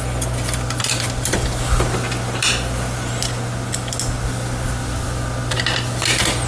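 A handful of light plastic clicks and taps as a keypad's circuit board is pressed and seated into its plastic housing, over a steady low hum.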